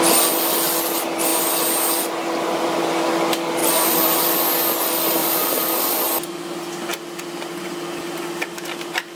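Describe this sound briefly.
A cordless drill runs steadily with a motor hum and a high whine as it drills out a seized, broken manifold stud in a turbocharger housing.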